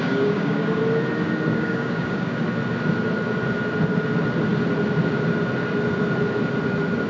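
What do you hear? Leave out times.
Onboard a new Hitachi Rail tram: a steady electrical hum while it stands.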